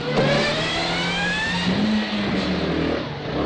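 Motor vehicle engine accelerating, its pitch rising for about a second and a half and then running steadily.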